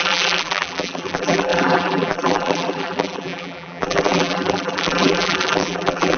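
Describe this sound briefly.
Royal Fireworks 'Sunflower' (RFC 1418) consumer firework going off.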